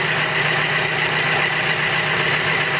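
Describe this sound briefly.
International Harvester 454 tractor's C157 four-cylinder gasoline engine, just started from cold, running steadily.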